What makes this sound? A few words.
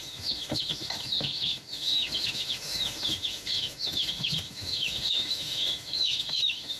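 chicks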